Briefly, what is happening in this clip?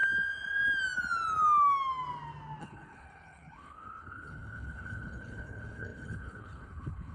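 Emergency vehicle siren wailing.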